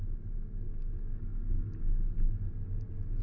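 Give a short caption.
Volkswagen Mk5 GTI's 2.0-litre turbocharged four-cylinder engine running as the car is driven on snow, heard from a camera mounted outside on the body. The engine note is mostly steady, with the revs dropping and changing a few times, and occasional sharp knocks.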